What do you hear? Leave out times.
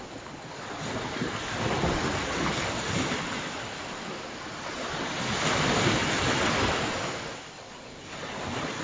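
Ocean surf breaking and washing up the beach, the noise swelling and easing with each wave, with wind buffeting the microphone.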